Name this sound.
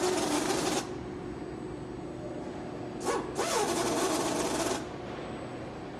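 CNC router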